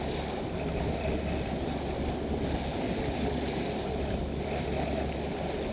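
Steady low drone of a charter fishing boat's engine running, mixed with the wash of wind and waves.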